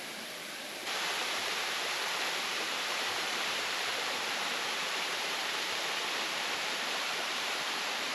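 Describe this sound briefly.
Steady rushing hiss of a waterfall pouring down into its river pool.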